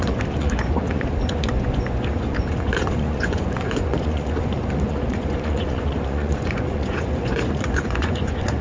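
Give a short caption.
A cat crunching dry kibble: a faint, irregular run of small crisp crunches and clicks as it chews.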